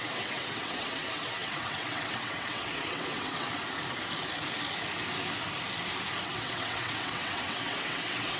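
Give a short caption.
Steady rolling noise of a G-scale model train's caboose wheels running along the rails, heard from on board.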